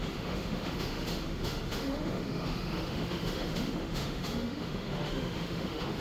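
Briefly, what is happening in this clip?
NYC subway R211A train rolling past a station platform: a steady low rumble with a faint hum, and wheels clicking over rail joints in an uneven run of clicks.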